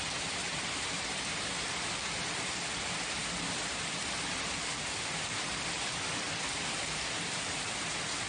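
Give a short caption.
Steady rain falling on forest trees: an even hiss with faint ticks of single drops.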